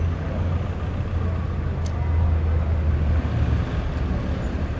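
Steady low rumble of outdoor background noise, with a single faint click about two seconds in.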